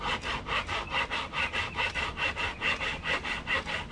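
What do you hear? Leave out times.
Hand saw cutting wood in fast, even strokes.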